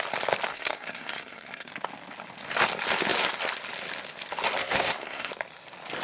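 Foil (Mylar) balloon crinkling and crackling in the hands as someone sucks the gas out through its neck, in irregular surges that fade out near the end.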